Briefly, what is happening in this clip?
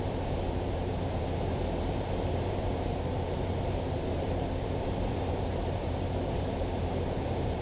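Cockpit noise of a Cessna 208 Caravan in flight: its Pratt & Whitney PT6A turboprop and propeller running steadily, a loud, even low drone with a steady hum above it.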